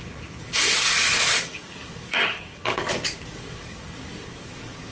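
A spray bottle gives one hissing spray of about a second, followed by a sharp click and a few lighter taps.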